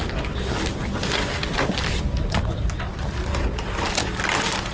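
Steady low rumble of wind buffeting the microphone, with scattered knocks and rustles as crew handle gear and a packed sail bag on a racing catamaran's deck.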